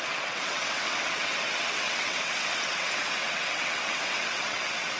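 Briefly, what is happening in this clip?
Steady jet noise of a Boeing 737-800's turbofan engines at idle on the apron: an even rushing hiss with a faint high whine.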